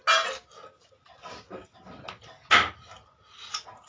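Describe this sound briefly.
Eating with the fingers from a steel plate: small clicks and scrapes of fingers and mutton pieces against the metal, with chewing sounds. A louder stretch of scraping.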